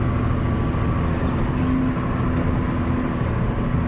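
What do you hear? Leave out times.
Tata 3118 truck's diesel engine running under way, heard from inside the cab, with road noise.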